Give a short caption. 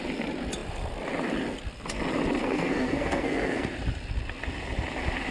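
Mountain bike running fast down a loose gravel downhill trail: the tyres crunch over stones and the bike rattles over bumps, with wind noise.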